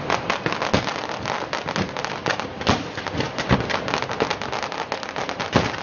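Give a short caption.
Fireworks display: aerial shells bursting in rapid succession, a dense, continuous stream of sharp bangs and crackles with no real pause.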